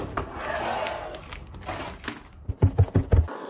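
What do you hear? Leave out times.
Cardboard box and the plastic-bagged foam parts of an RC plane kit being handled.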